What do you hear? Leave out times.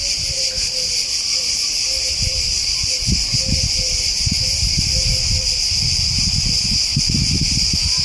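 Cicadas singing in a continuous, steady high-pitched buzz.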